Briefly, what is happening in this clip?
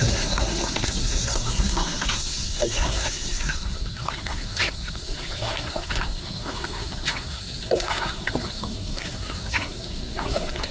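Paddling a Moken 12.5 kayak: the paddle dipping and water splashing and dripping in short, irregular bursts.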